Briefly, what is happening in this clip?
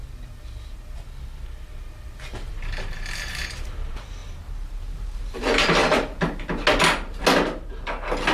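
Tools being handled at a workbench.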